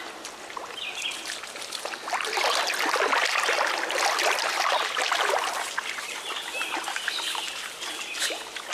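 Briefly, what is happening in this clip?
A dog wading and splashing back and forth through shallow river water and mud.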